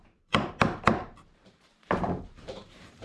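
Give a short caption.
Claw hammer knocking on pine 2x8 lumber.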